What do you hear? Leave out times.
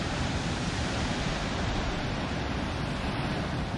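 Steady wash of ocean surf breaking against rocks, mixed with wind buffeting the microphone.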